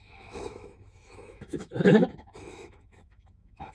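A person slurping instant ramen noodles from a cup, in several noisy slurps and breaths, the loudest and longest about two seconds in.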